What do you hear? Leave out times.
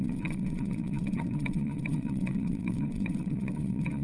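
Steady rumbling noise of a dry-land dog rig rolling over wet beach sand, mixed with wind on the microphone, with faint irregular rattling ticks throughout.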